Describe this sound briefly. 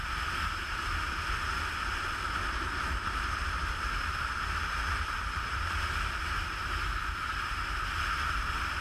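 Steady wind rush buffeting a motorcycle-mounted camera's microphone over a motorcycle engine running at an even cruising speed.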